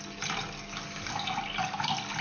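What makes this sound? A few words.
pouring water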